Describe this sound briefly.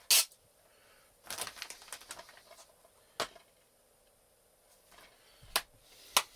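Sharp clicks and knocks of plastic DVD cases being handled and set down.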